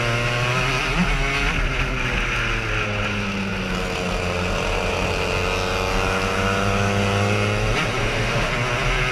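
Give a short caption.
Racing kart engine heard onboard at full throttle, its note climbing steadily along the straights and dropping sharply as the driver lifts for corners, several times over, with a steady hiss over it.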